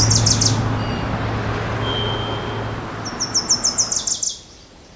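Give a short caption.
Outdoor nature ambience.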